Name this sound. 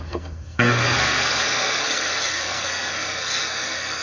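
circular saw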